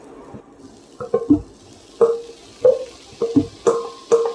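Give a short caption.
Cooked white beans being scraped with a wooden spoon out of a stainless-steel bowl into a hot frying pan.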